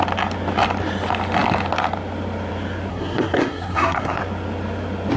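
Small rough opal and clay chips clicking and clinking against each other and a plastic gold pan as fingers rake through them, in several short bursts, over a steady low hum.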